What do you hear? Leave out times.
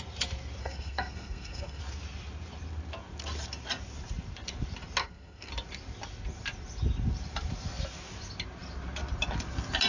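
Small metallic clicks and ticks of a BMW E36 handbrake-shoe retaining pin and its spring being pushed in and turned a quarter turn with a small screwdriver.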